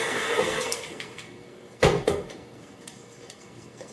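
Tilt-head stand mixer motor running steadily, then winding down and stopping about a second in. About two seconds in comes a single sharp clunk as the mixer head is tilted up.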